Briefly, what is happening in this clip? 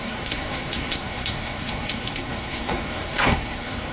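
Scattered light metallic clicks and ticks of a folding hex key turning Allen bolts on a Skil rotary hammer's front housing.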